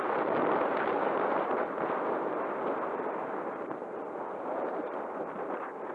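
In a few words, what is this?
wind noise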